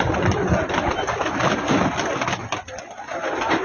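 A loft full of domestic pigeons: many birds cooing at once, with irregular flutters and claps of wings as birds flap on the perches.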